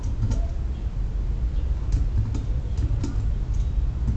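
Typing on a computer keyboard: a few irregular, scattered keystrokes, quieter than the surrounding speech.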